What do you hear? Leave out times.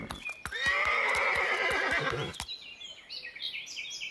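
A horse whinnying.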